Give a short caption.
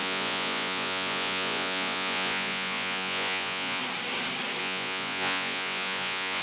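Pneumatic wrench running in long stretches with a steady hiss of exhaust air while tightening the mounting bolts of an excavator final drive.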